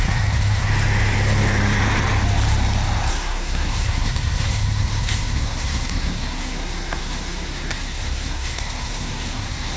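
A steady low hum, fading slightly, with light scattered clicks.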